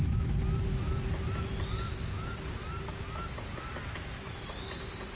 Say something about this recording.
Soundscapes > Nature
Panamanian jungle in the rain howlers and birds
Howler monkey roars echo off a canyon as thunder booms from an approaching rainstorm.
rain, rainforest, monkey